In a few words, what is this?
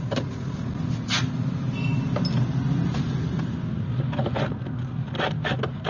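metal parts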